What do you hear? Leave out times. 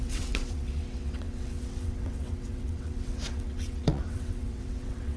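A steady low hum with a few faint rustles and light ticks as hands press a plastic diamond mesh down into wet texture paste.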